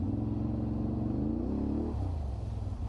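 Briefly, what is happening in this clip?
All-terrain vehicle engine running under varying throttle on an off-road trail, its pitch rising and falling again and again as it speeds up and eases off. A couple of brief sharp clicks from the vehicle rattling over the ground.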